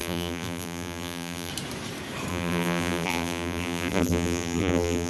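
Two sharp knocks of steel cooking utensils, less than a second apart, over a quiet background.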